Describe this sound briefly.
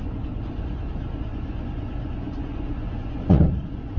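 Slant-six engine of a Dodge A100 cab-over truck heard from inside the cab, running steadily at low revs.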